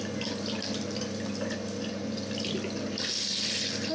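Bathroom tap running into a basin, with hands being washed under the stream. The splashing grows louder about three seconds in.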